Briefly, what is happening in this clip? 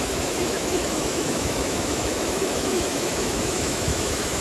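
Waterfall cascading over rock into a pool.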